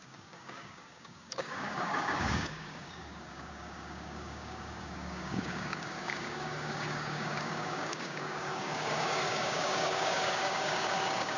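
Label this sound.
car engine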